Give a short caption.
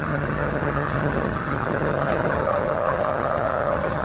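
Wind buffeting the microphone, with the electric motor and propeller of an FMS Dragonfly RC plane whining overhead.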